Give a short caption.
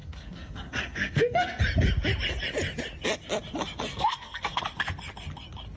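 A quick run of soft pats, a pug's paw slapping against a person's palm in a high-five game.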